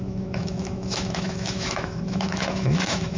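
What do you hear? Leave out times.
Crinkling and crackling of a padded paper mailer envelope being handled as clear tape is pressed and smoothed along its flap.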